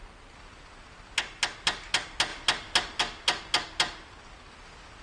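Claw hammer striking an old wheel bearing used as a driver to seat a new axle seal in a Ford 8.8 rear axle housing. Eleven even, metallic taps, about four a second, begin about one and a half seconds in.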